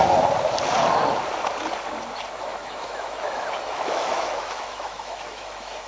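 Water splashing and sloshing as an elephant swims and wades through a waterhole. The splashing is strongest in the first second or so and again about four seconds in.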